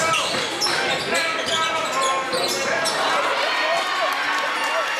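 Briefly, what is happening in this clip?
Basketball game in a large gym: a ball dribbling on the hardwood court over steady crowd chatter and voices from the stands, echoing in the hall.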